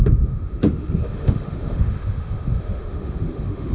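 Wind buffeting the microphone on an open boat deck, a gusty low rumble that eases within the first second, with three sharp knocks in the first second and a half.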